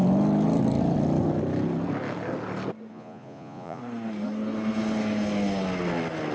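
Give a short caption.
Open-wheeled single-seater race car accelerating hard through a bend, its engine note rising with the revs.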